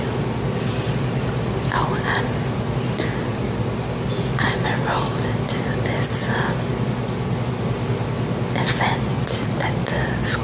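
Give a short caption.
A woman whispering, her hissing s-sounds coming in short scattered bursts, over a steady low hum.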